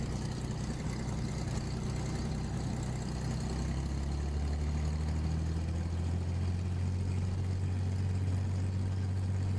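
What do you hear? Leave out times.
Light aircraft's engine and propeller running at low taxi power, heard from inside the cabin.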